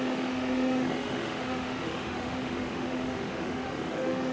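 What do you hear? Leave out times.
Construction-site machinery running.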